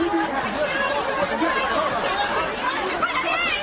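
Several people shouting over one another in a snowball fight, with high shrieks near the end as someone cries 'Stop! Stop!'.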